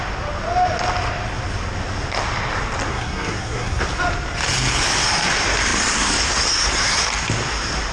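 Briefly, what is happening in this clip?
Ice hockey in play on a rink: skate blades scraping the ice, many short sharp clacks of sticks and puck, and faint shouts from players.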